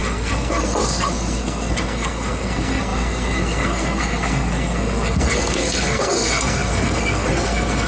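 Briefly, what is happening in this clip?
Cookware and utensils being handled on a stovetop: scattered knocks and clinks of pots, pan and a whisk.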